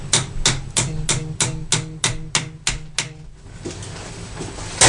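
Small hammer tapping a brass cap onto the end of a bolt held in a lathe chuck: about a dozen quick strikes, roughly three a second, each with a short ring, then a pause and two louder strikes near the end.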